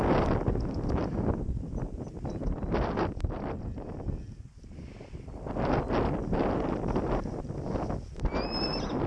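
Wind buffeting the microphone in loud gusts, easing for a moment about halfway through. Near the end comes a brief high note.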